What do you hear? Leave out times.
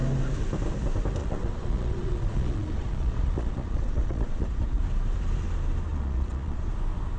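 VW Mk7 GTI's 2.0-litre turbocharged four-cylinder, APR Stage 2 tuned with a CTS downpipe, pulling through the gears of its six-speed manual.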